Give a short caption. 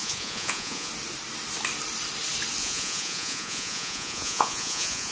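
Melted jaggery, cooked down without water, bubbling and sizzling steadily in a nonstick frying pan, with a few light taps as grated coconut goes in on a wooden spatula.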